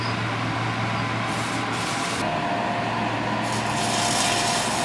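Arc welding on steel firebox staybolts: a steady crackling hiss over a low steady hum, the hiss growing brighter and louder from about two-thirds of the way in.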